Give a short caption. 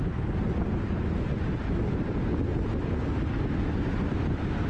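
Steady low rumble and wind noise of a moving vehicle, unbroken throughout.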